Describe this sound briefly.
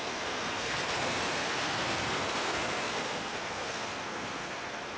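Ocean surf: a steady wash of water.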